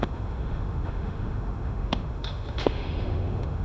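Sharp knocks of softballs being hit and fielded in infield ground-ball practice, four in all, the loudest about two and three seconds in. A brief high-pitched cry comes between the later knocks.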